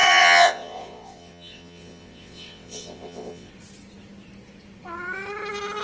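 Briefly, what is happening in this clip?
Rooster crowing: three long, loud crows.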